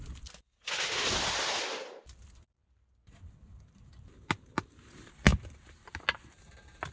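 A loud burst of rustling noise lasting about a second, then after a short gap a scatter of sharp knocks and snaps, the loudest about halfway through.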